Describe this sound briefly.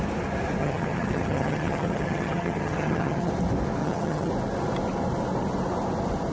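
Loud, steady rumbling wind and road noise from a moving car, with wind buffeting the microphone.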